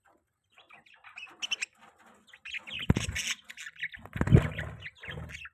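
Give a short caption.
A flock of budgerigars chirping and chattering almost without a break.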